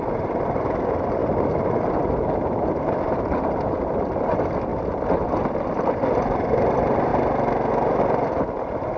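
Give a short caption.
Honda Wave 125X motorcycle's small single-cylinder four-stroke engine running steadily as it rolls slowly over a rough grass and dirt track, with a couple of brief knocks.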